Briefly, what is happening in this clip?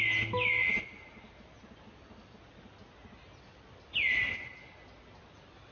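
Four sharp animal calls, each sweeping down in pitch and ending on a short held note.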